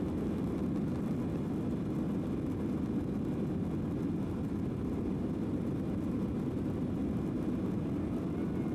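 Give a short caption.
Cabin noise inside a Boeing 767-300 airliner in flight: a loud, steady rush of jet engines and airflow.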